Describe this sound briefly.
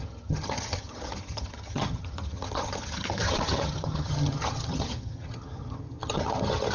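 Clear plastic stretch wrap being pulled and peeled off a large resin 3D printer, crinkling and crackling, with several sharp snaps as it comes free.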